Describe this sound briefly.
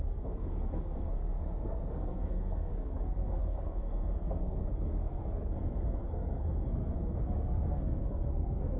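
Steady low rumble of a car driving along: engine and road noise with no breaks or distinct events.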